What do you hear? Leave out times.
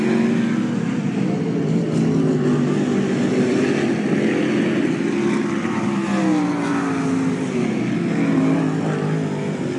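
Several non-wing sprint car engines racing on a dirt oval, their overlapping notes rising and falling as the cars accelerate and back off through the turns.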